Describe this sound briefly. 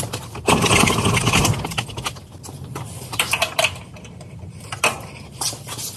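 Hand work on a truck's steer axle.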